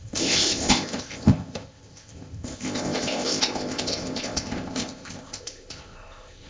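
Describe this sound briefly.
Tap water running and splashing into a bowl as raw fish and shrimp are given a final rinse, coming and going in several spells.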